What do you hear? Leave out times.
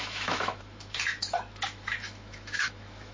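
Kitchenware clatter around a stand-mixer bowl.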